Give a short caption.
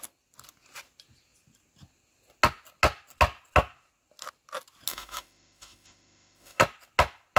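Chopping with a blade against wood.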